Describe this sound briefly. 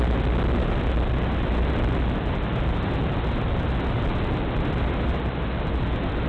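Loud, steady hiss of static with no engine or motor tone in it, as from the empty audio channel of an analog FPV video link.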